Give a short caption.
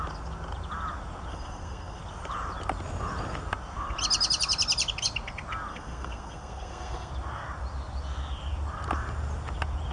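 Wild birds calling: short calls repeated again and again over a steady low rumble.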